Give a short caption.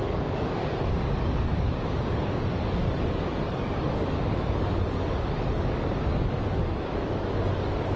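Ocean surf making a steady, continuous rush, with no separate wave breaks standing out.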